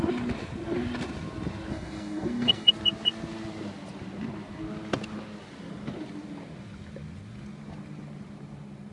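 Watercraft engine running out on the water, its drone stepping and wandering in pitch and easing off in the second half. Two sets of four quick high beeps cut through it, one at the very start and one about two and a half seconds in.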